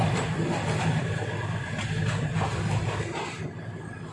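Diesel railcar running along the line, heard from on board: a steady low engine drone with the wheels clicking over rail joints. The drone eases off about three seconds in.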